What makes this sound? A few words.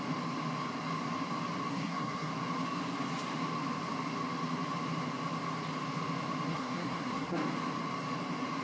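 machinery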